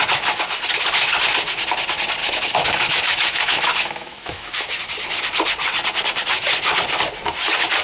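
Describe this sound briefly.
Stiff shoe brush scrubbing rapidly back and forth over a leather shoe's upper, in quick strokes.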